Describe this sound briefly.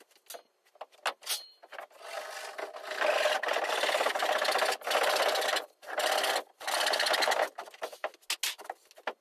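Work on timber framing and sheathing boards: scattered knocks and clicks.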